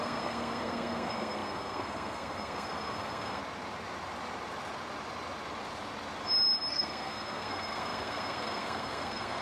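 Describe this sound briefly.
Double-decker bus driving past close by, its engine running, over steady street traffic noise.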